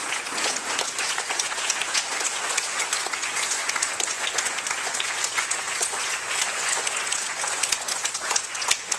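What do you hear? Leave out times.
A church congregation applauding.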